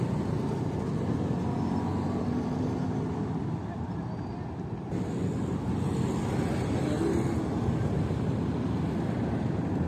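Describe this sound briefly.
Road traffic noise from motor scooters, motorcycles and autorickshaws passing on a city street, heard in several short edited stretches.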